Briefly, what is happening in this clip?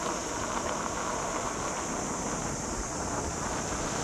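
Wind rushing over the microphone and tyre rumble from riding an electric unicycle along a paved road, with a steady high-pitched hiss underneath. The rushing swells briefly a couple of times.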